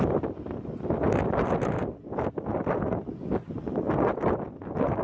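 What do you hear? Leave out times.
Wind buffeting the phone's microphone, rising and falling in irregular gusts.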